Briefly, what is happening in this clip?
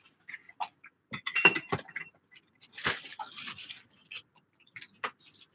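Paper being torn along a ruler and handled: a string of short ripping and rustling sounds.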